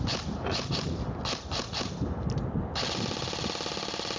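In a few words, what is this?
airsoft gun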